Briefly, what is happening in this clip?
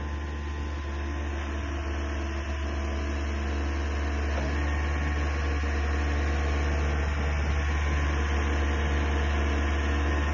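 Engine of a Mazaka MW1000 tracked pile driver running steadily.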